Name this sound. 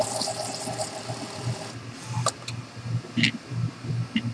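printer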